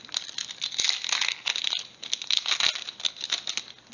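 Foil trading-card booster pack wrapper crinkling and crackling as it is torn open by hand, for about four seconds.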